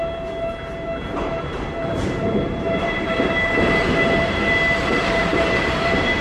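Electric railcar of the Fukui Railway Nanetsu Line at a station, with a steady whine throughout. About two and a half seconds in, the train's running noise grows louder, with wheel clatter on the rails.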